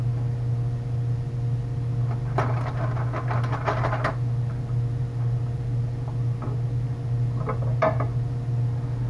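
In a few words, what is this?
aluminium foil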